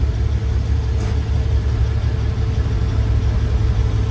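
Semi truck's diesel engine running steadily, a low drone with a faint steady hum above it.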